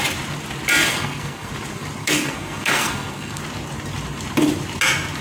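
Metal spoon scraping and stirring a thick chili and shallot paste with sliced kaffir lime leaves in a metal pan, a stroke about every second, over a steady sizzle. The paste is cooking down without oil to drive off the water it was blended with.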